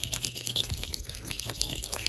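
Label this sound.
plastic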